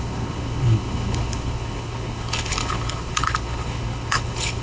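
Small plastic clicks and rustles as a plastic RC receiver box and its servo-lead plugs are handled. The clicks are scattered through the second half, the sharpest and loudest just past four seconds in, over a low steady hum.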